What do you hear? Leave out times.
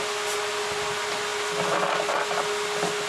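Pipe clamps being set and tightened across a glued-up wooden panel.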